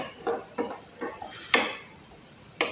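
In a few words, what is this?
dough kneading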